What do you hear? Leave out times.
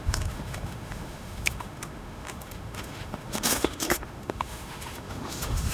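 A person eating hot stew close to the microphone: chewing.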